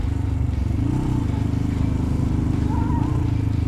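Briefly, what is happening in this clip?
Motorcycle engine running under way, pulling up a steep lane.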